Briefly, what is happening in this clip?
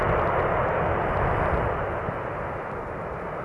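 Erupting vent of the 2021 Cumbre Vieja volcano on La Palma.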